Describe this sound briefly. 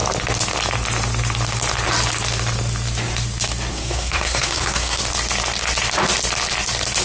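Puri dough discs deep-frying in hot oil in an aluminium wok, sizzling steadily.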